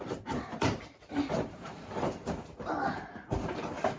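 A cardboard Funko Pop box being handled and pried open: scattered knocks, scrapes and rustles of cardboard, with a sharp snap about a second in.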